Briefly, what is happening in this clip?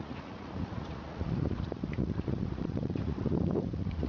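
Wind buffeting the microphone of a handheld camera, a rumbling noise that swells and drops unevenly in gusts.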